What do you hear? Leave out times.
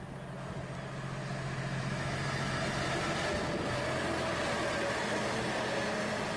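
Diesel engine of a Plasser & Theurer track tamper running with a steady hum as the machine passes along the track.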